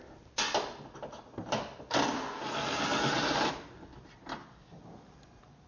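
Cordless impact gun with a 10 mm socket on an extension running for about a second and a half, backing out a cowl bolt. A few sharp clicks of the tool and socket on metal come before it, and faint clicks follow.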